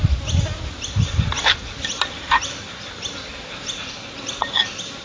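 A metal spoon clinks a few times against a saucepan and plate as dressing is spooned over food. Birds chirp and flies buzz faintly behind it.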